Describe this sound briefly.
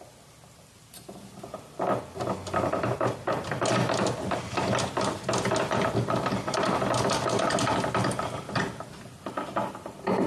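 The open gear train of a Borg-Warner T5 five-speed manual transmission, its shaft turned by hand.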